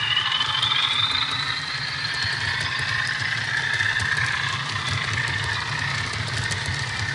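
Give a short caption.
Sound decoder in a Bachmann model Class 40 playing a recorded English Electric diesel engine under power as the train pulls away, through the model's small speaker.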